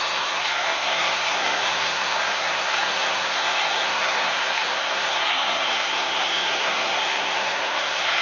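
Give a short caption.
2008 International 7500 truck's diesel engine, heard close up under the open hood.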